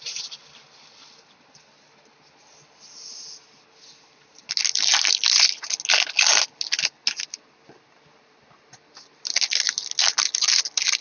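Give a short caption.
Foil wrappers of trading-card packs crinkling and tearing as the packs are opened by hand.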